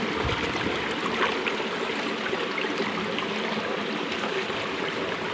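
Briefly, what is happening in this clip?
Shallow rocky creek water running steadily, with a few faint knocks.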